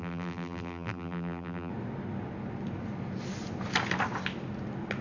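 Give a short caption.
Pages of a hardcover picture book being turned and flipped.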